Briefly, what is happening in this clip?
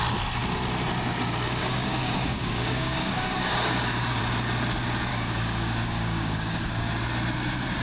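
Kubota MU5501 tractor's four-cylinder diesel engine running steadily under load as it pushes soil to level a field.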